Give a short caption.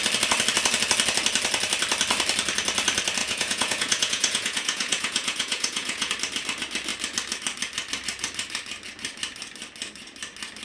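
3D-printed plastic compressed air engine running with a propeller, a fast chatter of exhaust puffs and clicks. It slowly winds down.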